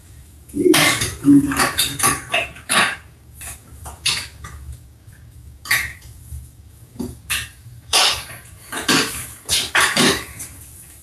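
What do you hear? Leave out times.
Irregular scrapes, rustles and clicks of hands working wires and a blue plastic old-work electrical box in a drywall opening, in short uneven bursts.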